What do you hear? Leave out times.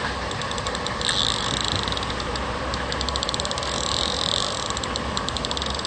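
Fishing reel ticking rapidly while a hooked fish is played on a bent rod.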